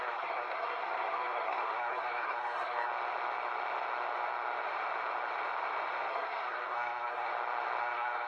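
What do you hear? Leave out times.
Steady static hiss from a CB radio's speaker with the squelch open and no voice on the channel.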